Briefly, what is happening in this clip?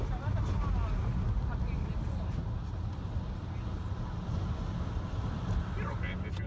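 Road noise inside a moving car's cabin: a steady low rumble of tyres and engine at highway speed.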